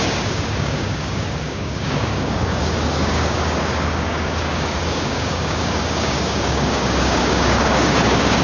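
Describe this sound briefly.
Ocean surf breaking on the beach.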